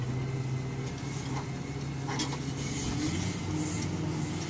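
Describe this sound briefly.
SDLG wheel loader's diesel engine running, heard from the cab, its pitch dipping and rising a few times as the machine works.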